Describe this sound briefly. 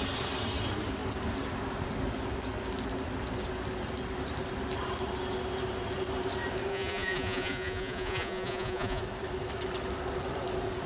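HŽ 7121-series diesel railcar standing at the platform with its engine running, a steady hum.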